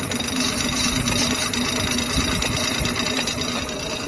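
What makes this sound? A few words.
ceiling fan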